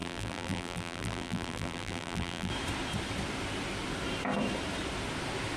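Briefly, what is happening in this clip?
Sil batta grinding stone pounding a breadcrumb-coated slice of chicken breast in a steel tray to flatten it.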